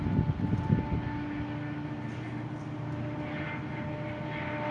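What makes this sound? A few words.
diesel locomotive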